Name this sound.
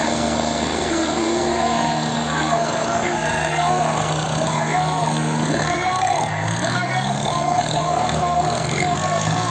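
tractor engine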